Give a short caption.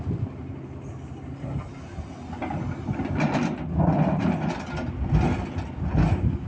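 Komatsu PC300 hydraulic excavator working under load: a steady diesel engine drone, with rock and gravel scraping and clattering in the bucket as it digs.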